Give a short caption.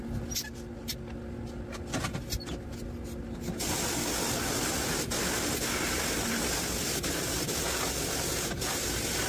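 Sandblast cabinet blast gun spraying abrasive to strip old rust and paint from bare steel mower parts: a hiss that cuts in and out many times as the trigger is pulled and let go.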